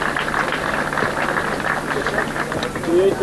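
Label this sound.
applause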